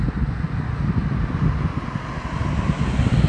Soundscapes > Urban
Car passing by, recorded with a mobilephone Samsung Galaxy S25, recorded in windy and rainy evening in Tampere suburban area. Wet asphalt with a little gravel on top and car had wintertyres
car, driving, city, tyres